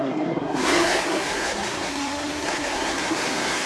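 V8 race car engine at high revs. From about a second in it is heard from on board car 400, a Holden Commodore, loud and steady with a slight dip and recovery in pitch as it runs down the straight.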